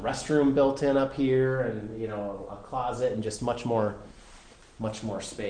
Vogue Theatre, River St., Manistee, MI, USA - Projector Booth
Tour of old projector booth, shortly before start of renovation project (theatre built in 1938). Voice of Travis Alden. Climbing ladder, sounds of old projector parts piled on floor and metal cabinets for film reels. Stereo mic (Audio-Technica, AT-822), recorded via Sony MD (MZ-NF810).
23 March 2011, ~12:00